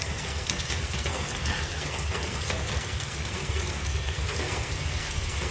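Steady light rain with scattered drops ticking, over a steady low rumble.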